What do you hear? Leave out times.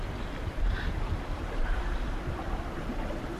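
Wind buffeting the microphone over the sea washing against rocks.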